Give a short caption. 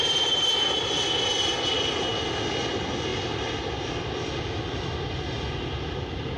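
E-8C JSTARS, a four-engine Boeing 707-based jet, climbing out after takeoff.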